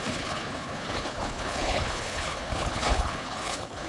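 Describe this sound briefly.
Wind gusting on the microphone.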